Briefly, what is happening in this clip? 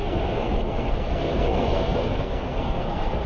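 Wind rushing over the microphone of an action camera during a tandem paraglider flight.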